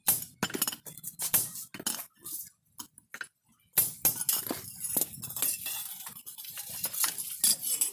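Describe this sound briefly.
Hand hammer striking a steel spade blade and its socket on a steel anvil block, each blow a sharp ringing clink.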